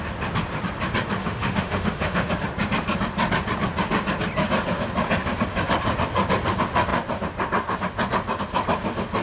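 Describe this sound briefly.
GWR Collett 0-6-0 steam locomotive working a train, its exhaust beating steadily with a hiss of steam.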